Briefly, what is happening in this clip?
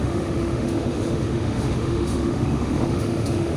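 Steady machine hum with a low rumble and a constant droning tone.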